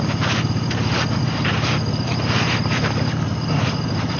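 Crickets trilling, a thin steady high-pitched tone, with faint soft scuffs and rustles.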